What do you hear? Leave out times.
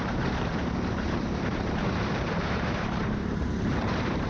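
Go-kart engine heard from the driver's seat, running continuously under load at racing speed with a steady low drone, mixed with a dense rushing noise.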